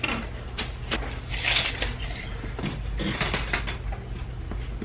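Scattered light scrapes, rustles and clicks of a tape measure being pulled out and set against a drywall wall as someone shifts about, over a steady low hum.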